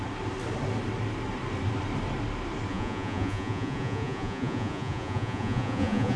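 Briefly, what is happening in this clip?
Steady running noise of a Seibu Laview (001 series) electric express train, heard from inside the car, with wheel and track rumble under a faint hum.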